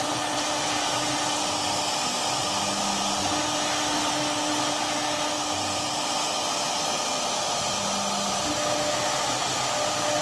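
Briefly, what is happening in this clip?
CNC router spindle running at speed while its bit cuts grooves into an MDF sheet: a steady whine over the hiss of cutting.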